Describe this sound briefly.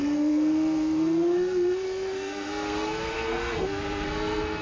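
Yamaha YZF-R6's 600 cc inline-four engine at high revs on a race lap, heard close from onboard with wind rush.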